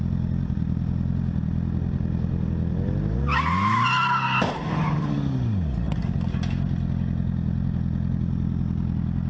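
A steady engine drone runs throughout. About three and a half seconds in, an engine revs up and back down while tyres squeal briefly, from a pickup truck spinning its tyres into smoke, with a sharp crack at the peak.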